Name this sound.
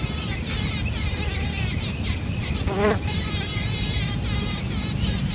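honey bee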